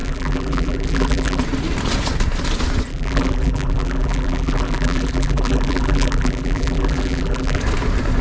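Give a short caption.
Wind rushing over a GoPro Hero 10's microphone while a Yeti SB160 mountain bike descends a dry, rocky dirt trail: knobby tyres rolling over dirt and stones, with frequent clicks and rattles from the bike as it runs over rocks and ruts.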